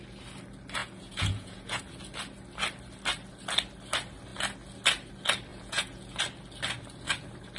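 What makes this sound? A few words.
pepper mill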